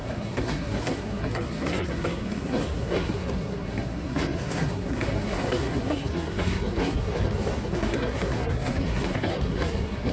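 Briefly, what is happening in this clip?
Covered hopper cars of a freight train rolling past, steel wheels clicking over the rail joints with a steady low rumble.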